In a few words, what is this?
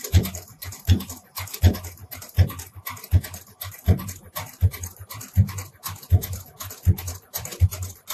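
sewing machine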